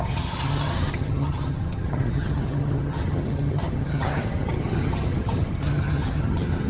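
Marker pen scratching across a whiteboard in short, irregular strokes as a diagram is drawn, over a low steady hum.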